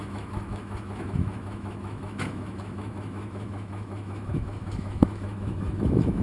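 Kindling-splitting machine's 1 hp electric motor running without load, a steady low hum with a few sharp clicks. A louder, rougher rumble builds near the end.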